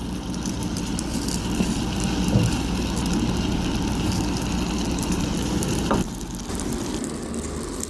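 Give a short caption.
Small-scale cooking sounds: a tiny pan of onions in broth simmering with a faint sizzle, and a knife cutting through a small breaded pork cutlet on a wooden board.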